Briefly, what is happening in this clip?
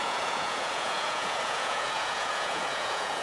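Freight train of tank-shaped hopper wagons passing at speed, a loud steady noise of steel wheels rolling on the rails.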